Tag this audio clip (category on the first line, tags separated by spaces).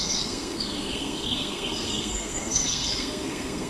Soundscapes > Nature
alice-holt-forest data-to-sound Dendrophone field-recording modified-soundscape natural-soundscape nature phenological-recording sound-installation weather-data